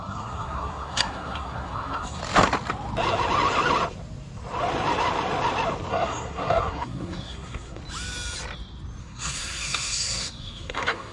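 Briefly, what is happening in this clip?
Electric motor and gearbox of a 1/10-scale RC crawler pickup whining in short bursts as the throttle is worked while it climbs over rocks, the pitch rising and falling with each push, with occasional clicks and knocks.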